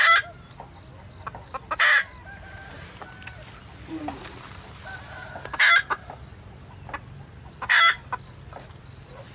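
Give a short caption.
Red junglefowl hen cackling.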